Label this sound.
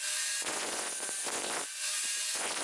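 angle grinder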